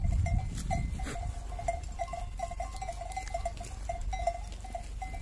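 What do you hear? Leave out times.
Flock of sheep grazing.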